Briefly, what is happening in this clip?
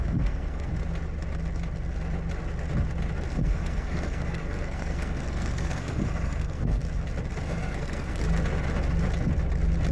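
Steady rain on a stopped vehicle whose engine idles with a constant low hum underneath.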